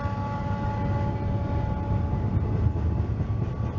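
Double-stack intermodal freight cars passing at speed, their wheels running on the rails in a steady, loud rush of noise. A steady high whine fades out in the first second or two.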